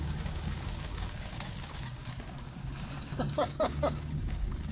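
Car cabin noise while driving through heavy rain on a flooded road: a steady low engine and road hum under the hiss of rain and tyre spray. A short laugh from the driver comes about three and a half seconds in.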